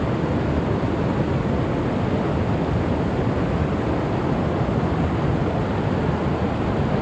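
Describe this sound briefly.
Mountain creek rushing over rocks, a steady, even rush of fast water.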